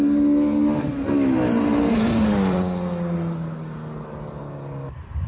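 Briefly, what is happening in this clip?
Honda Ballade VTEC's B16A 1.6-litre four-cylinder engine pulling hard past the camera.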